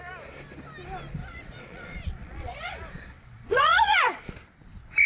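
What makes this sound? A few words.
whistle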